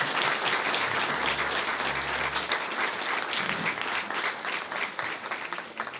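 Audience applauding: loud, dense clapping from many hands that eases slightly near the end.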